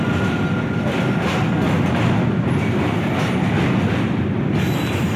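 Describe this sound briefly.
Passenger train running over a steel truss bridge, heard from on board: a steady, loud rumble with occasional clacks of the wheels.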